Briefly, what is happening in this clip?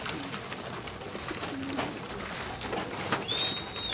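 A flock of racing pigeons at feeding time, cooing and flapping their wings as they scramble and jostle over the feed, with many sharp wing claps and clatters.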